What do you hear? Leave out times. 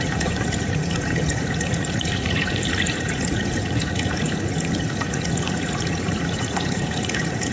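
Aquarium water bubbling and trickling steadily, with a fine crackle of bursting bubbles from the air stream rising in the tank.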